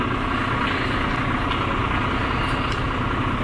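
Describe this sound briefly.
Fire engines idling, a steady, unbroken engine drone with a few faint ticks.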